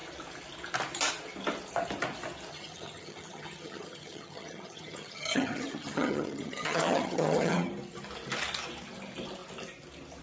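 Kitchen tap running into a sink during hand dishwashing, with clinks and clatters of dishes and pans knocking together. The loudest clatter comes about five to seven and a half seconds in.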